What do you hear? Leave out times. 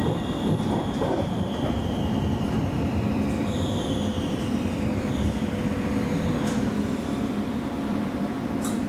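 Alstom Citadis tram running on its rails, heard from inside the cab: a steady rumble with faint whines gliding down in pitch as the tram slows.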